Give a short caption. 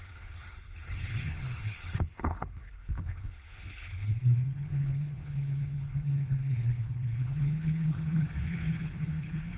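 Skis running fast over groomed corduroy snow, heard as a steady rushing noise with wind on the microphone. Underneath, a low hum rises and falls in pitch in long sweeps.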